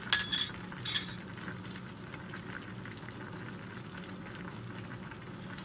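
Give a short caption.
Sea bream head soup simmering in a frying pan, a steady low bubbling.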